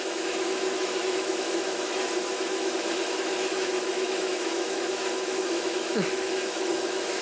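Van de Graaff generator running: its electric motor driving the charging belt gives a steady hum with one constant tone over an even rushing noise.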